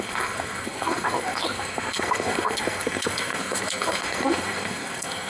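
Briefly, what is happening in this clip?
Mallard ducks giving a few short, soft quacks, among scattered sharp clicks and rustles.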